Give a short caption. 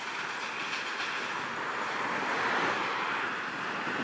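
Continuous roar of jet airliners and traffic on a busy highway.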